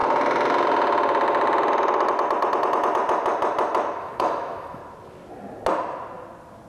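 A wooden door creaking loudly and at length on its hinges as it swings open, then fading away. Two sharp knocks follow, about four and a half and six seconds in.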